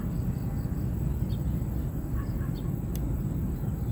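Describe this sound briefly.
Steady low rumble of outdoor background noise, with a few faint short high chirps scattered through it.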